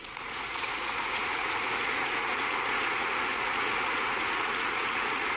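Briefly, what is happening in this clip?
Large audience applauding in a hall.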